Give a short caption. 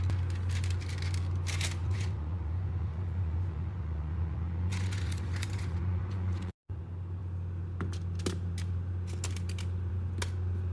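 Printed baking paper crinkling and scraping in short bursts as it is handled and food is laid on it, over a steady low machine hum.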